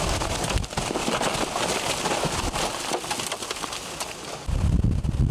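Hurricane winds driving heavy rain, with loose debris clattering and skittering across the wet pavement in many sharp clicks. About four and a half seconds in this changes abruptly to deep, gusting wind noise buffeting the microphone over breaking storm-surge waves.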